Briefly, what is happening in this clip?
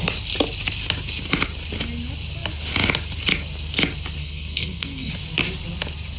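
Scattered sharp clicks and knocks, irregularly spaced, from plastic bottles and containers being handled and filled at the tap of a large plastic water tank, over a low steady hum.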